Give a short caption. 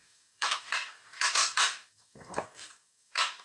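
Hands handling a smart video doorbell at its battery compartment.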